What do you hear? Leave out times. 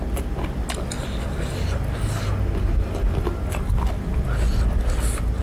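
Close-up eating of raw shrimp salad with crisp raw vegetables: wet chewing and sharp, irregular crunches.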